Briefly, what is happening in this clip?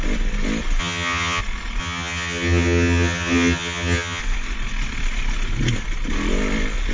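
KTM 300 XC-W TPI fuel-injected two-stroke dirt bike engine revving up and down as it is ridden over a rocky, rutted trail, the engine new and being broken in.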